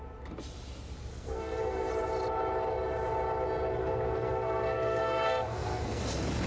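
Air horn of a Norfolk Southern SD70M lead locomotive blowing for a grade crossing, one long chord held for about four seconds. It cuts off near the end, giving way to the rumble of the freight train passing.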